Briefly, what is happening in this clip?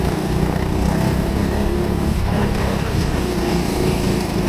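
Go-kart engine running continuously at speed, heard from the driver's seat, its pitch steady with a few brief dips.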